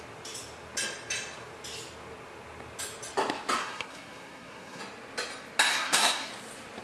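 A Weimaraner chewing and licking its lips, giving irregular wet smacks and clacks, louder around the middle and near the end.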